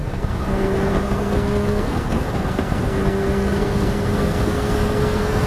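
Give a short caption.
Honda CBR 600 F4i's inline-four engine running at highway speed.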